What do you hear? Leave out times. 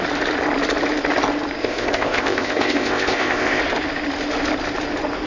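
Polygon Siskiu T8 mountain bike coasting fast down a dirt trail on knobby Maxxis Dissector tyres: a steady whir from the rolling bike, with tyre noise over dirt and small rocks, scattered clicks and rattles, and wind rushing on the microphone.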